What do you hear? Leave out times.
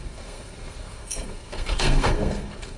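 A front door being unlocked and opened, with keys jangling.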